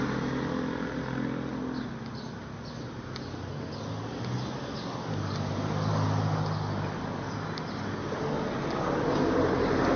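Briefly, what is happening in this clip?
Street traffic: several motor vehicles passing close by one after another, each engine sound swelling and fading.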